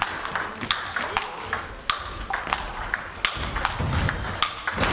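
Table tennis balls clicking off bats and tables in quick, irregular succession, from this rally and from neighbouring tables in the hall. A dull thump comes about four seconds in, as a player ends up on the floor.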